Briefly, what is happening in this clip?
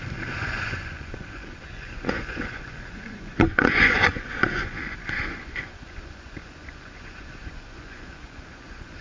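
Skis sliding and scraping over snow on a downhill run, heard as a hiss that swells and fades.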